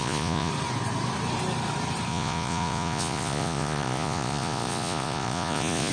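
Steady outdoor background noise of a busy car park: a vehicle engine running nearby, with a thin steady whine that stops about five and a half seconds in, and faint voices.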